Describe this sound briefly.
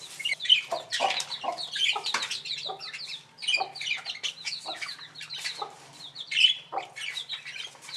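Poultry calling: a continuous run of short, high peeps with some lower clucks mixed in, and a few sharp clicks.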